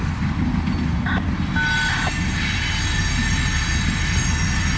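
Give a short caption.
CSX's new EMD ST70AH (SD70ACe-T4) Tier 4 diesel locomotives approaching with a freight train, their engines' low drone growing steadily louder. A high steady squeal from the wheels rises with it.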